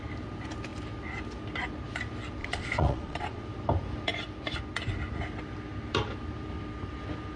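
Spoon scraping and knocking against a nonstick frying pan as fried onion and carrot are scraped out into a pot of soup, then stirring in the pot. Scattered sharp knocks, the loudest about two and a half seconds in and about five and a half seconds in.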